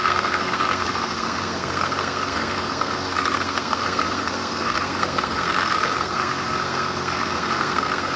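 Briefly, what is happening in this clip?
Ultralight aircraft's engine and propeller running steadily in cruise, heard from inside the cockpit.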